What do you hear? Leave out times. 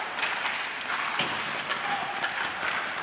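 Ice hockey practice on the rink: skate blades scraping the ice, broken by several sharp clacks of sticks on pucks.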